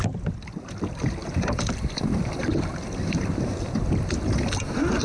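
Wind buffeting an action camera's microphone and water moving against a kayak, a loud low rumble, with a few sharp clicks and knocks scattered through it.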